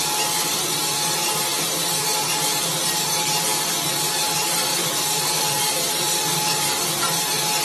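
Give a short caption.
Kaldi Mini coffee roaster running over a butane stove: the steady whir of the motor turning the drum, with a steady whine, over the hiss of the gas burner.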